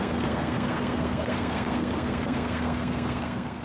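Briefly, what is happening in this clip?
Hired river cruiser under way: its engine runs with a steady hum under water and wind noise on the camera microphone.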